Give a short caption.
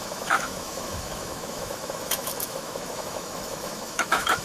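A metal ladle clinking and knocking against the side of a large aluminium cooking pot at irregular intervals.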